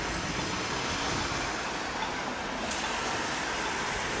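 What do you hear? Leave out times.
Steady urban road-traffic noise, an even hiss of passing vehicles with no distinct events.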